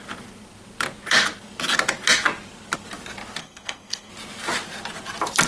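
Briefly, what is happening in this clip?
Screwdriver working small screws out of a circuit board in a plastic phone housing: a scatter of sharp, irregular clicks and taps of metal on plastic and board.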